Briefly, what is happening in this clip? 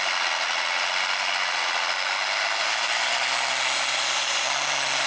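International Harvester farm stock tractor's engine running flat out under load while pulling a weight-transfer sled.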